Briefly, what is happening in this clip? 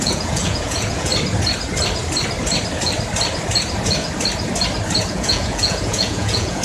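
Many rapier looms running together in a weaving shed, the nearest a Shiva DR II weaving linen. A loud, dense mechanical clatter with a fast, even beat of high-pitched metallic clacks from the looms' beating and rapier strokes.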